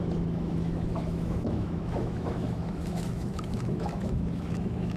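A steady low hum with wind and water noise, and one sharp knock about one and a half seconds in.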